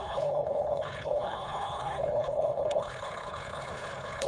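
Huina RC toy excavator's electric gear motors whirring in four bursts as the arm, boom and bucket move, with a few short clicks as they start and stop.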